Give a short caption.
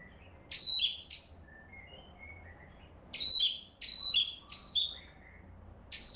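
White-rumped shama singing loudly: sharp, clear notes repeated in quick series, each dropping in pitch.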